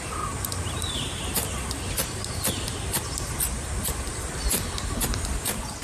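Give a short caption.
A hand-held fire starter struck over a small pile of dry twigs and leaves.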